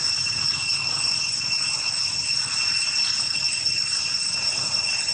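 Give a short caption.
Steady, high-pitched insect chorus: a continuous shrill drone held at a few fixed pitches, unbroken throughout.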